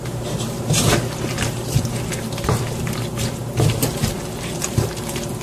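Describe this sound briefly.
Wooden spatula stirring chopped vegetables in a stainless steel wok: irregular light taps and scrapes on the metal.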